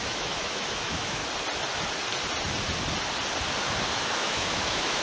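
Strong thunderstorm wind gusting through tree crowns, a steady rushing noise that grows slightly louder toward the end.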